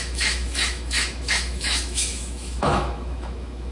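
Salt being shaken from a salt shaker into a bowl, in a run of quick shakes at about three a second that stop a little past halfway. A single sharp knock follows.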